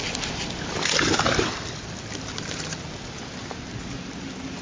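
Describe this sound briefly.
A hooked bass splashing and thrashing at the water's surface as it is reeled in to the bank.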